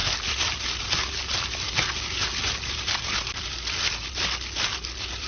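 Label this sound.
food mixing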